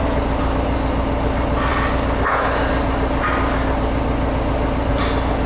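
Heavy vehicle engine running steadily, with a few short, sharp sounds over it, the loudest about two and a half seconds in.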